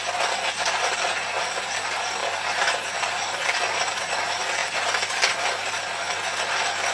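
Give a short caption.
Rhinowares hand coffee grinder cranked at a steady, even speed, its ceramic burrs crunching coffee beans at the finest grind setting. A continuous gritty crunch with a few brief breaks in the turning.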